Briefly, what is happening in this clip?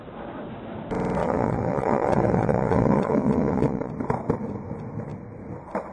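Skateboard wheels rolling on concrete, broken by repeated sharp clacks of the board hitting the ground as tricks are tried.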